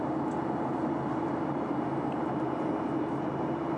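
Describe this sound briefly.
Cabin noise of a Boeing 737-800 in flight: its CFM56-7B turbofan engines and the rushing airflow, a steady drone with a strong low hum.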